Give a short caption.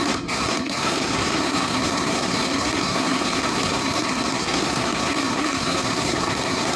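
The Icom IC-7300's built-in automatic antenna tuner runs a tuning cycle.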